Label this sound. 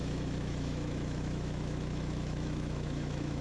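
sawmill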